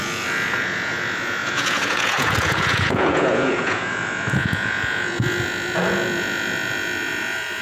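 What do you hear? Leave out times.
Electric dog-grooming clipper buzzing steadily as it shears a Shih Tzu's coat.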